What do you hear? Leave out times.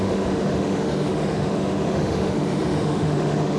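Helio Courier's geared Lycoming GO-480 flat-six engine and propeller droning steadily in flight, heard from inside the cabin.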